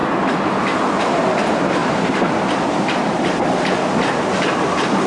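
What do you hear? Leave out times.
Passenger carriages of a steam-hauled train running along the line, wheels clicking rapidly over the rail joints over a steady rumble.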